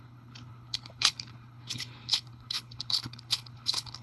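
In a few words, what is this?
lock cylinder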